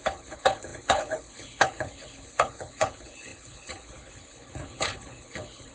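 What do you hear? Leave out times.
A wooden slotted spatula scrapes and taps against a ceramic-coated frying pan, chopping and stirring scrambled egg and prawns.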